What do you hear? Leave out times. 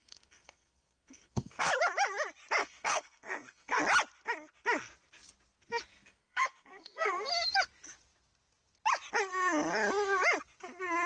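A dog barking, whining and howling in bursts.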